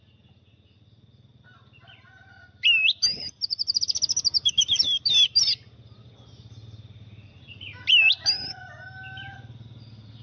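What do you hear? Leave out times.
Orange-headed thrush singing.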